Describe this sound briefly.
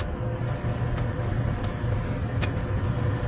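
An engine running steadily.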